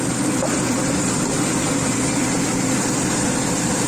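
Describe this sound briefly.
Sambal sauce simmering in a wok around fried fish, a steady bubbling sizzle with occasional sharp pops, over a steady low hum.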